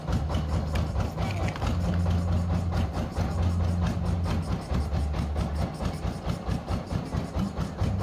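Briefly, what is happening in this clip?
Engine of a small truck-mounted water-well drilling rig running steadily, with a fast, even chugging pulse.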